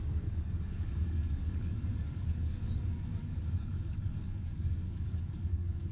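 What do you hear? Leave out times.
Cessna 172R's four-cylinder Lycoming engine running at low power with a steady low drone, heard from inside the cabin as the plane rolls along the runway.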